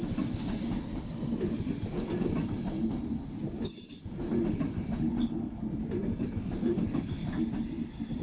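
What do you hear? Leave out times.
LNER InterCity 225 train (Class 91 electric locomotive with Mk4 coaches) arriving and running along the platform while braking, its wheels and brakes squealing, with a few sharp clunks as wheels pass over rail joints.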